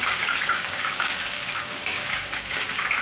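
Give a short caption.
Chicken leg pieces sizzling and crackling steadily as they fry in hot oil in a pan, with a plastic spatula moving them now and then.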